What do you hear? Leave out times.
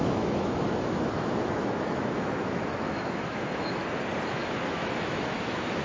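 Ocean surf breaking on a sandy beach: a steady rush of noise that swells and eases a couple of times.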